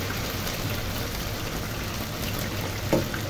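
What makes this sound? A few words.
frying food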